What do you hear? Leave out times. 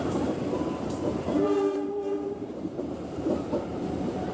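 Diesel locomotive hauling a passenger train straight through at speed without stopping: engine rumble and steel wheels clattering over the rails.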